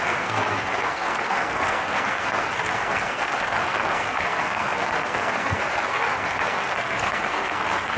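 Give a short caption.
A large audience applauding steadily: a dense, even patter of many hands clapping at once.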